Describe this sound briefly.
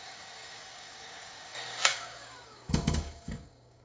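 Black & Decker heat gun blowing steadily.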